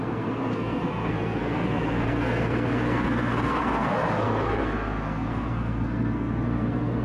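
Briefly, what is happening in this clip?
A car driving past close by.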